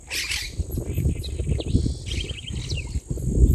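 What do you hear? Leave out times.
Wind buffeting the microphone in uneven gusts, with birds calling in short chirps and brief trills now and then.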